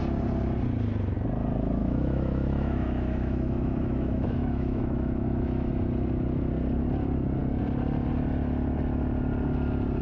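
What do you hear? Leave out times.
ATV engine running steadily under way, heard close from the machine itself.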